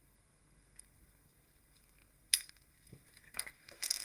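Handling of a metal guitar pedal and a small allen key: a quiet stretch, then one sharp click about two and a half seconds in, followed by a few lighter clicks and knocks near the end.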